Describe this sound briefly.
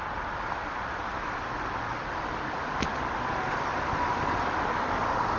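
City street traffic noise, a steady rushing haze that grows gradually louder.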